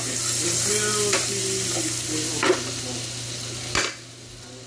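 Chopped garlic frying in melted butter in a pan, sizzling while a wooden spatula stirs and scrapes it. About four seconds in a sharp knock comes as the spatula is set down, and the sizzle then goes much quieter.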